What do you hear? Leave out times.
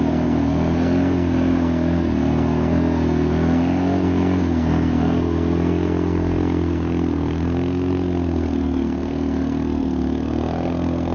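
ATV engines held at high revs with their wheels spinning while bogged in deep mud, the pitch staying nearly constant apart from a few brief drops in revs.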